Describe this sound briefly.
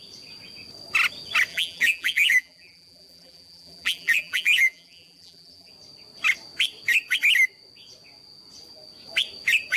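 Red-whiskered bulbul singing.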